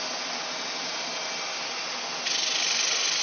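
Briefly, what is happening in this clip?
Metal lathe running with a workpiece being cut as it spins: an even, rushing hiss over the machine's faint hum.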